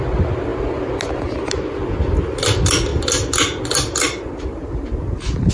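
Turn of the Century ceiling fan running, a steady low hum and whoosh of its spinning blades. Partway through comes a quick run of sharp clicks, and a low thump sounds just before the end.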